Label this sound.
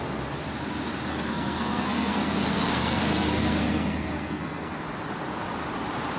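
car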